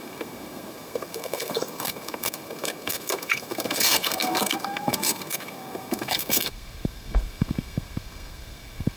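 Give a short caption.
Metal bar clamps clinking and clattering as they are handled and set down onto a wooden box, with wood knocking on the workbench. Irregular clicks and knocks come in bunches.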